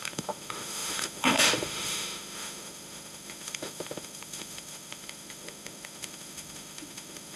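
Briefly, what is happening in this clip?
Close-up handling noises of makeup being applied: soft taps and rustles.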